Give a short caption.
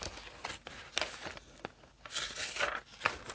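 Close-up paper handling: a small memo pad being opened and its sheets rustled, torn and slid, with irregular scrapes and sharp taps of paper on the desk.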